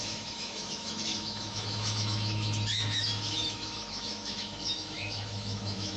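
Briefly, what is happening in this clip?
Centurion D5 sliding gate motor running slowly, driving the gate open on its rack during the limit-learning run.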